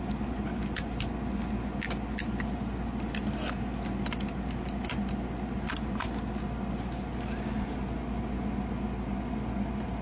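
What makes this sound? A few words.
cassette player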